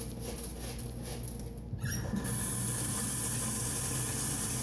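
Kitchen sink tap turned on about two seconds in, water running steadily into the sink.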